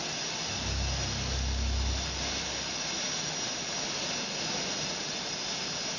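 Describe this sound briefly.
Jet engines of an F/A-18D Hornet running on the ground: a steady high-pitched whine over a hiss.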